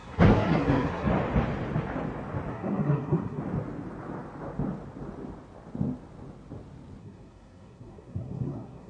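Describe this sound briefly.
Thunder.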